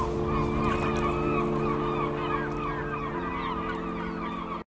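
A steady, held low chord with many short chirping bird calls over it; the chord shifts slightly a little past two and a half seconds in, and everything cuts off abruptly near the end.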